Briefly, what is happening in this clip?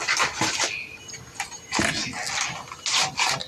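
Small boxed toy being handled and turned over in the hands: irregular light clicks, taps and crinkles of its cardboard and plastic packaging.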